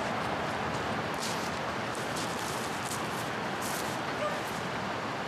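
Steady outdoor background noise, like distant traffic or wind, with two faint short sounds: a knock about a second in and a brief pitched call about four seconds in.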